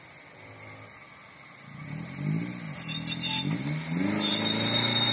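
Suzuki Grand Vitara engine idling low, then revved in several rising-and-falling blips from about two seconds in and held at higher revs, the 4x4 under load as it crawls over a cross-axle rut with one wheel lifted. A thin, steady high whistle joins near the end.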